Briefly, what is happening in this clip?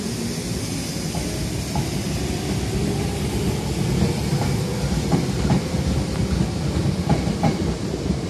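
Toyohashi Railway 1800-series electric train pulling away.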